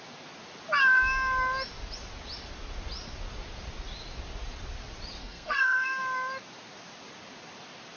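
A street cat meowing twice, two level calls each about a second long, about five seconds apart.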